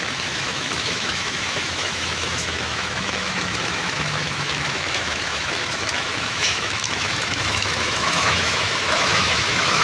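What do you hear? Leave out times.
Steady hiss of rain falling on wet ground.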